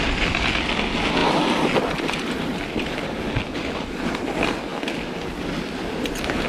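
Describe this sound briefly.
A mountain bike on Schwalbe Ice Spike studded tyres riding over a packed snow trail, with a steady rush of tyre and wind noise on the camera microphone. A few sharp knocks from the bike come over bumps.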